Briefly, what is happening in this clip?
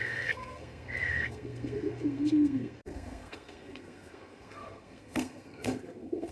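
Domestic pigeons cooing, low coos that bend up and down in pitch.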